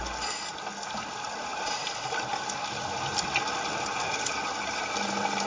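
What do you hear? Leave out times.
Scuba diver breathing through a regulator underwater, heard over a steady underwater wash.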